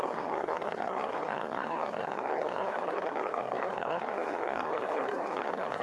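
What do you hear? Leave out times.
Steady rush of wind and wet-road tyre noise from a car driving at a constant speed, picked up by a camera mounted outside on the car.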